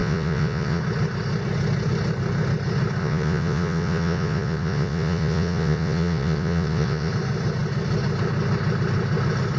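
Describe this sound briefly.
John Deere 310G backhoe's PowerTech 4.5-litre diesel engine running at a steady, unchanging speed while the backhoe boom and bucket are worked.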